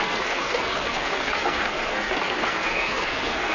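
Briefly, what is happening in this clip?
Steady rushing of flowing water like a stream.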